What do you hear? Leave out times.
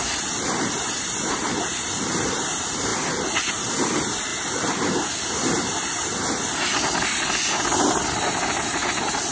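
Pressure washer jet spraying with a steady hiss against the base of a painted wooden picket fence, the tone shifting slightly as the wand moves along.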